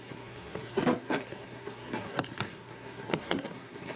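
Irregular rustling and handling noise with several sharp clicks and knocks, as gear and its plastic packaging are picked up and handled.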